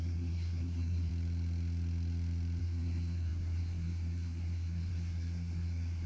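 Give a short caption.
Turboprop airliner's propellers and engines droning inside the cabin during the descent: a steady low hum with a few even overtones.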